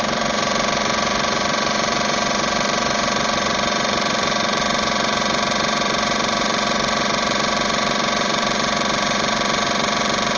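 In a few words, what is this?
air compressor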